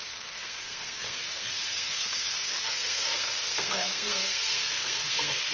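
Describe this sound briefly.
Diced vegetables sizzling in a hot cast-iron Dutch oven as they are stirred.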